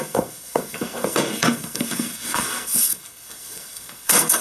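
Hard plastic tool case handled and set down on a wooden bench: scattered knocks and clatters, a short quiet spell, then a quick run of sharp clicks near the end, the loudest part.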